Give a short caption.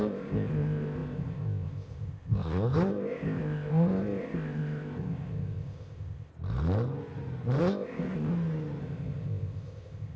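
Mercedes W220 S320's 3.2-litre V6 through a MEC Design 'Earthquake' aftermarket exhaust, revved at standstill in repeated quick throttle blips, each rising and falling in pitch.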